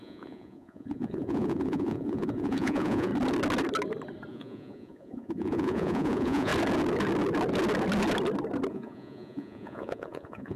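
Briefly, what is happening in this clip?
Scuba breathing through a regulator underwater.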